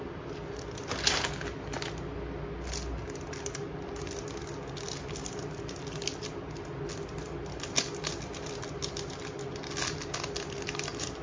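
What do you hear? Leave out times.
Plastic snack wrappers crinkling and crackling as they are handled and opened, in short, irregular bursts.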